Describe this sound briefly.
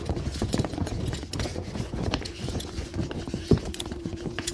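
Sound-design clatter of flying debris: a dense, irregular stream of clicks and small knocks, opening on the fading tail of a loud burst.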